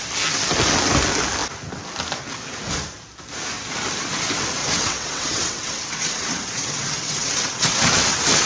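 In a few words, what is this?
plastic wrapping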